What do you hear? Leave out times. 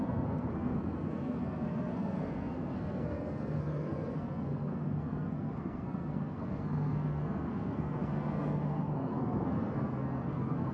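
City road traffic: cars and vans driving past in a steady wash of engine and tyre noise.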